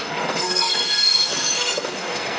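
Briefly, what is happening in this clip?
Railroad tank cars and a covered hopper rolling slowly by, wheels clicking and clacking over the rail joints with intermittent thin wheel squeal.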